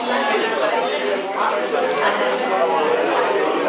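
Indistinct chatter of many people talking at once, a steady murmur of overlapping voices with no single speaker standing out.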